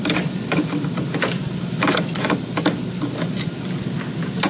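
Light, irregular clicks and taps of a clear plastic infusion cassette being handled and fitted into the cassette door of a Plum A infusion pump.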